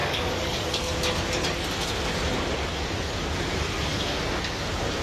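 Steady low rumble and noise of a working scrapyard, with a few light clicks in the first two seconds and a faint hum that fades out about halfway through.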